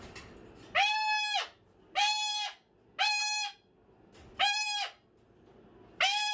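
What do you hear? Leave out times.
Moluccan cockatoo screaming.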